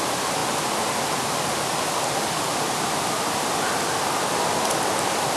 Russia, Arkhangelsk Region, river Shirshima - raven in the forest
raven in the forest, spring
ворон в лесу весной
13 May 2012, 17:00